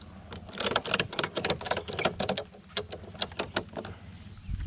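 Ratchet strap buckle clicking in quick, irregular runs as it is worked by hand, for about three seconds, with a low thump near the end.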